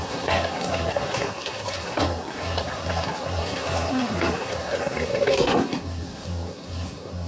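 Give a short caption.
Pork simmering in sauce in an electric cooking pot being stirred with a plastic spatula, with a few sharp knocks of the spatula against the pot.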